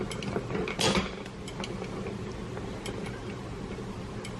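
Hand-turned 2006 Kawasaki ZX6R dog box transmission, with its gears and engagement dogs ticking faintly and irregularly as the shafts spin, and one sharp metallic clack about a second in as it is shifted from first into second gear.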